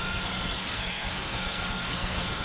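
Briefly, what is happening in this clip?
Sawmill band saw running through an acacia log: a steady, loud hiss of the blade cutting, with the machine's hum beneath it.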